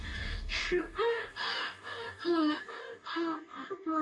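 A woman sobbing: a run of short cries, about two a second, over a low rumble that fades out about halfway through.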